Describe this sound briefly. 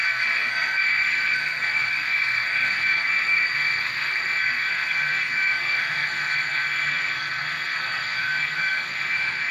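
Diesel locomotive engine sound played by ESU sound decoders in N-scale GP39-2 and SD40-2 model locomotives through their tiny speakers: a steady, thin, high-pitched engine drone as the locomotives pull a freight train.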